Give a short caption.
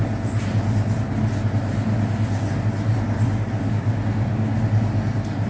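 A steady low machine hum, even in level, with a few faint light ticks now and then.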